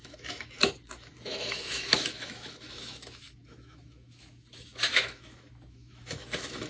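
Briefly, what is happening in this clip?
Hands handling a cardboard product box and its paper insert.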